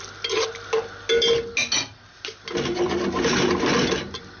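Metal spoon stirring and scraping in a metal pot of wet seafood and vegetable sauce: several short strokes, then a longer stretch of stirring about three seconds in.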